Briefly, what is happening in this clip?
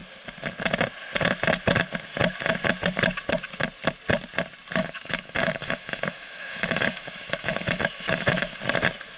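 Mountain bike clattering down a rough dirt trail, heard through a helmet-mounted camera: bursts of rapid knocks and rattles as it runs over bumps, with short quieter stretches between.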